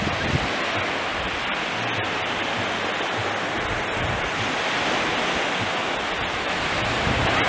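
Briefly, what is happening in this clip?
Small waves breaking and washing onto a sandy beach: a steady surf hiss.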